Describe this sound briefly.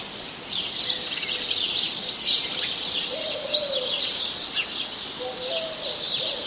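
Many birds chirping and calling together in a dense chorus of quick, high chirps, with a few lower warbling calls now and then.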